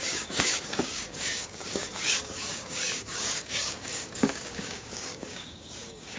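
A fishing pole being shipped back by hand while a fish is hooked: the pole slides over the angler's hands and lap in a run of rasping rubs, about two and a half strokes a second, easing off near the end.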